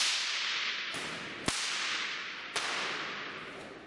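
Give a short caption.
Bullwhip cracking freestyle.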